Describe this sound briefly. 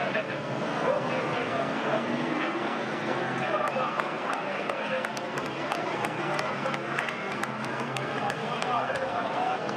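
Stock car V8 engines running around an oval track, mixed with a constant babble of voices from the grandstand.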